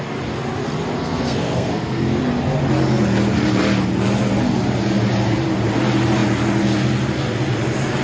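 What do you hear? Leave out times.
Dirt-track race car engines running hard as a field of cars laps the oval, several engines heard at once.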